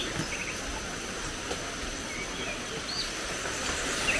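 Tropical forest ambience: a steady high insect drone with scattered short bird chirps over a low, even rumble.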